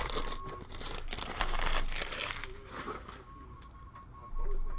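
Foil wrapper of a trading card pack being torn open and crinkled, crackling loudly for the first three seconds, then quieter. A low bump near the end.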